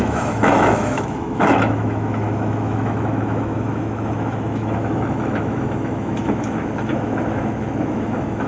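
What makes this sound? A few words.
drilling rig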